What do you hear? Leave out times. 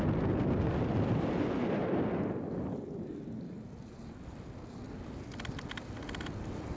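Wind rushing over the microphone of a bicycle rider's camera, together with tyre noise on asphalt.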